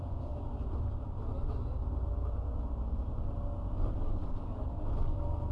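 Irisbus Citelis 12 city bus engine idling at a stop, a loud, steady low rumble.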